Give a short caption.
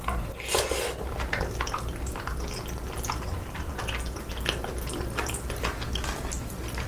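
A metal spoon clinks and scrapes against a glass bowl as the last sauced noodles are scooped up and eaten, in many short, irregular clicks.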